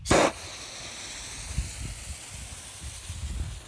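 Lit fuse of a small novelty firework hissing steadily, starting with a short loud burst as it catches and dropping away near the end.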